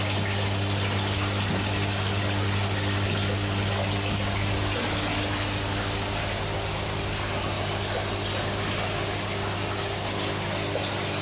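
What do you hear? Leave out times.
A thin stream of water from a tube trickling and splashing steadily into a basin of water, over a steady low hum.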